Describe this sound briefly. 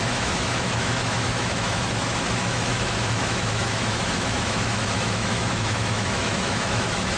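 Steady outdoor background noise, an even hiss with a low hum under it and no voices.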